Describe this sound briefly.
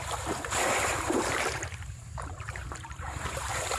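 Shallow paddy-field water splashing and sloshing as a bamboo polo fish trap is worked through it, with water pouring off the trap's slats when it is lifted.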